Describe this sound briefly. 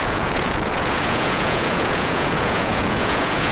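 Loud, steady rushing noise of airflow and motor heard from a camera riding on a radio-controlled Super Cub model aeroplane in flight.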